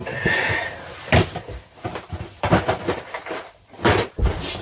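Cardboard box and the plastic bags of Lego pieces inside it being handled and shifted about. There is a rustle at first, then a few sharp knocks, the loudest about four seconds in.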